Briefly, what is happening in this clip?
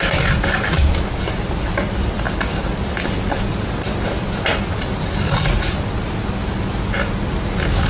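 Small scissors with steel blades and plastic handles snipping through a sheet of paper.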